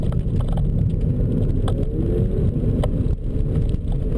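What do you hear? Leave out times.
2009 VW GTI's 2.0-litre turbocharged four-cylinder engine heard from inside the cabin, its pitch rising and falling as the car accelerates and slows between cones, over a heavy low rumble.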